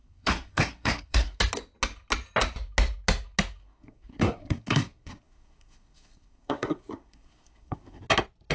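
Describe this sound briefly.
Wooden parts of a 1920s table football game being handled.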